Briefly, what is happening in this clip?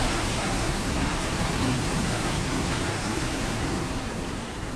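Pacific surf washing over a beach of smooth volcanic boulders and pebbles.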